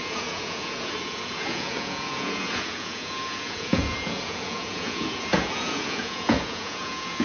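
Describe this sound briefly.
Stick vacuum cleaner running steadily on wooden stairs, with several sharp knocks.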